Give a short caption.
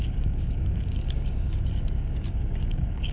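Steady low rumble on a fishing boat's deck, with scattered light clicks and knocks as a freshly caught octopus and an octopus jig rig are handled.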